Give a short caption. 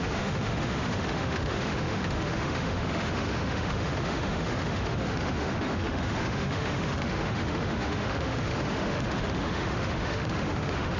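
Steady, loud wind rush on the microphone and road noise at motorway speed, with a vehicle engine running under it.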